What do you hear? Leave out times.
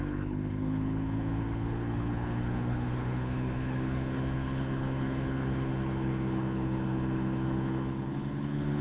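2022 Benelli TNT 125's air-cooled 125 cc single-cylinder engine through its stock exhaust while being ridden, heard from the rider's seat.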